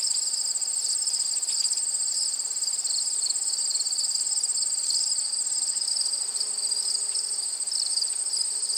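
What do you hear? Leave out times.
A chorus of crickets trilling continuously, a steady, dense, high-pitched buzz that does not let up.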